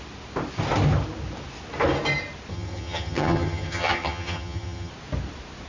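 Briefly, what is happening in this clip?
Kitchen handling sounds: a refrigerator door opened and shut and a plastic milk bottle taken out and handled. They come as a few separate knocks and rustles.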